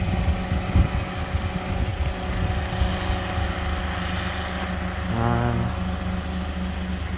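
Engine and rotor of an unmanned crop-spraying helicopter, droning steadily while it sprays pesticide.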